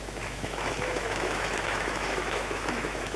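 Audience applauding in a hall. The applause builds over about a second, holds, then thins out near the end.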